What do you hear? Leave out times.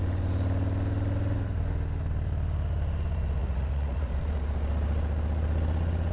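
Harley-Davidson FXLRS motorcycle's V-twin engine running steadily.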